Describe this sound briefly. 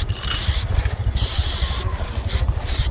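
Aerosol spray-paint can hissing in stop-start strokes, long sprays broken by many brief pauses, over a steady low rumble.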